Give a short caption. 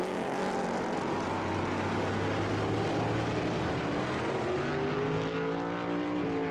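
A pack of V8 short-track race cars running at speed, several engines at once.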